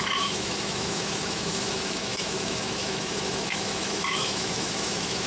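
Carrots and onions sizzling steadily in oil in a frying pan as they are scooped out with a slotted spatula, with a few brief sharp clicks of utensil against the pan.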